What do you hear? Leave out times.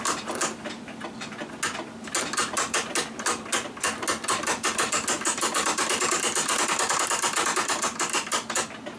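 Ratchet and click on a clock mainspring winder clicking as the mainspring arbor is turned.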